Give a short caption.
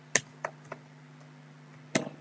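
Computer keyboard keys clicking faintly as a password is typed: about fourteen sharp, irregularly spaced keystrokes.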